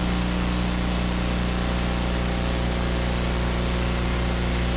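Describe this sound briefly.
Steady hiss with a low electrical hum under it, unchanging throughout: background noise of an open audio feed with no program sound.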